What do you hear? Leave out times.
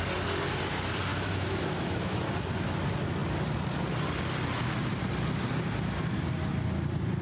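Steady road traffic, mostly motorbikes and cars running past close by, with a continuous low engine rumble.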